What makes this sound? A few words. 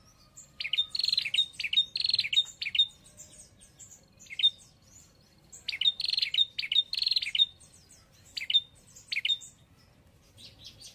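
tailorbird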